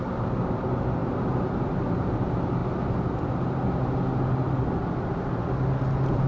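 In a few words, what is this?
car interior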